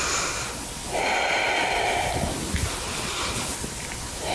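A woman's audible breathing: one long breath about a second in and another starting near the end, with a faint low thump in between.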